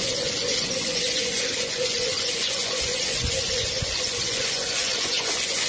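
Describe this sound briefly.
Water from a garden hose splashing into potted plants, a steady hiss, with a faint steady hum underneath.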